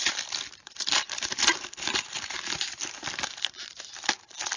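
The plastic wrapper of a 1994 Topps Series 2 baseball card pack being torn open and crinkled by hand: a dense run of short crackling rips.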